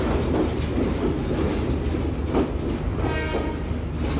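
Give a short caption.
Class S13 diesel multiple unit pulling into the platform: a steady low rumble with wheels clicking over rail joints.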